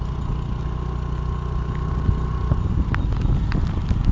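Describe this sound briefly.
Engine and road noise of a moving vehicle, heard from on board with the ride going on throughout.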